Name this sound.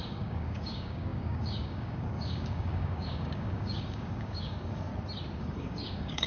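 bird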